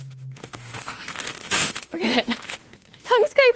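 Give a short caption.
Paper bag crinkling and rustling as it is opened and pulled apart by hand.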